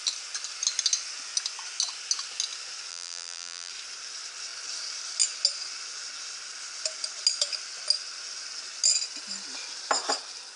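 Onion, bell pepper and tomatoes sizzling steadily in a frying pan, with a metal spoon clicking and scraping against the jar and pan at irregular moments as tomato paste is spooned in and stirred through.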